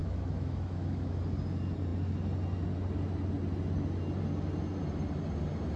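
A steady low rumble that stays even throughout, with no distinct events.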